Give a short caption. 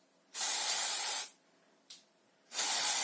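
Aerosol can of Batiste dry shampoo spraying into hair.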